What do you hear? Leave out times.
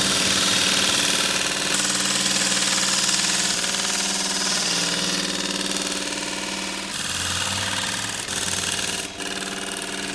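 Wood lathe running while a turning gouge cuts a spinning willow bowl blank, shaping its base and tenon: a steady motor hum under the hiss and rasp of the tool peeling shavings.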